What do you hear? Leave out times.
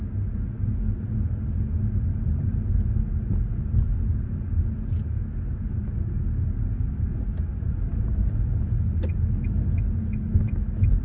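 Steady low rumble of a car's engine and road noise heard from inside the cabin.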